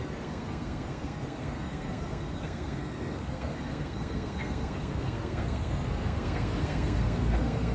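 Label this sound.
train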